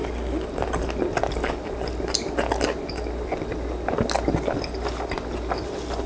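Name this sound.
chewing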